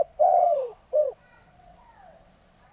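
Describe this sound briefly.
Spotted dove cooing.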